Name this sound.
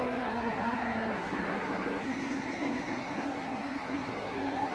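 road traffic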